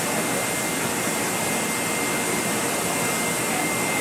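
Steady hiss of steam venting from NSWGR C36 class steam locomotive 3642 as it stands at the platform, with a faint steady high tone running through it.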